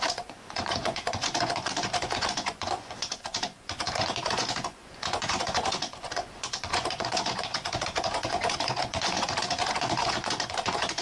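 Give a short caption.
Rapid typing on a computer keyboard: a dense, continuous clatter of keystrokes, broken by several brief pauses.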